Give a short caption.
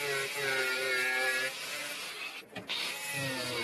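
Angle grinder with a cutting disc running and cutting into a hardened steel file, a steady motor whine whose pitch wavers as the disc bites into the steel.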